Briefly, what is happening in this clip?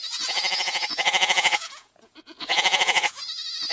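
Sheep bleating: about four long, quavering bleats one after another, with short pauses between them.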